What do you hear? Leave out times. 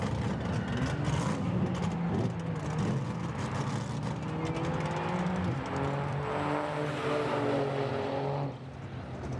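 Turbo-diesel pickup trucks accelerating hard in a drag race, engine pitch climbing and dropping back at each gear shift.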